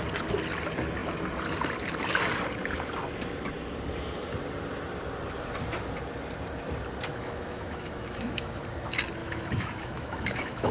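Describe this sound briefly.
Boat motor running with a steady low hum, under scattered knocks and rattles of handling on the boat.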